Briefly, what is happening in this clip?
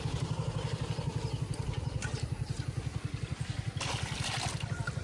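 An engine runs steadily, a fast, even low thrum.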